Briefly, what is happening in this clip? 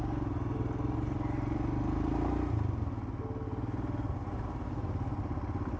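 Motorcycle engine running steadily while being ridden.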